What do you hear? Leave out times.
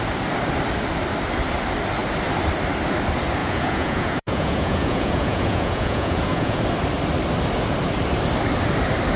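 Steady loud rush of whitewater from a fast mountain stream tumbling over boulders.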